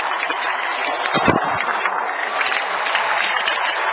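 Large stadium crowd cheering and clapping, with one thump about one and a half seconds in.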